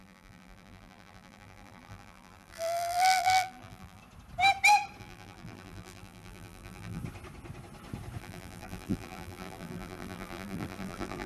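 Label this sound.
steam train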